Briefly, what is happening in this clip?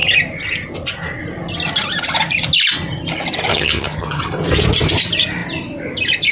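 A small flock of budgerigars chattering and warbling without a break, a dense tangle of short high chirps and calls from several birds at once.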